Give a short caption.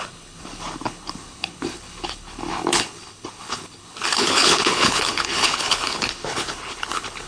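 A cardboard shipping box being cut and opened by hand: scattered clicks, scrapes and sharp knocks on the cardboard and tape.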